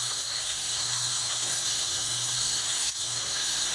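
Steady rushing hiss with a low hum beneath it, even throughout, with no clear events.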